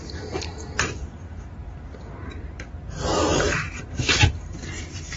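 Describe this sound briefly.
A pencil ruling a line along a ruler on an exercise-book page.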